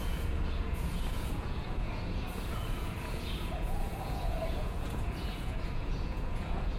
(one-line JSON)
{"title": "Minde Park, Zhonghe Dist. - Walking through the park", "date": "2017-04-30 17:22:00", "description": "Walking through the park, sound of the birds, traffic sound, Child", "latitude": "25.00", "longitude": "121.47", "altitude": "20", "timezone": "Asia/Taipei"}